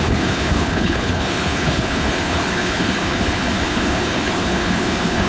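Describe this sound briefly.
Steam locomotive 70000 Britannia, a BR Standard Class 7 4-6-2, moving slowly on its own along station tracks: steady train and rail noise that grows gradually louder.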